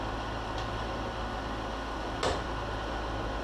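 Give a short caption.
Milling machine running steadily, a constant motor and spindle hum during spot-drilling of a bolt-hole pattern.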